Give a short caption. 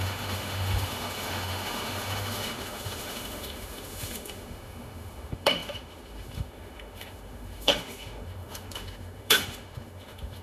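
Chicken pieces and spices sizzling in hot oil in a stainless steel pan, with a steady hiss.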